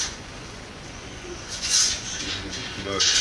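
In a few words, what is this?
voice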